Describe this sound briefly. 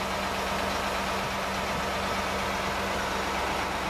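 Kamaz 43118 truck's diesel engine running steadily while it powers the IM-77 loader crane's hydraulics as the crane moves a load.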